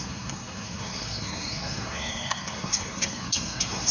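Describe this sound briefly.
Steady outdoor background with a few short, high chirping calls.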